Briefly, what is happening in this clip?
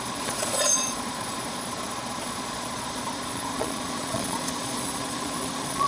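Truck brake work.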